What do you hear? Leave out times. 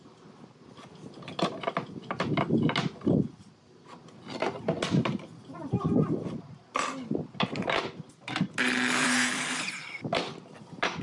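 Wood and tools being handled at a workbench: a string of irregular knocks and clatters.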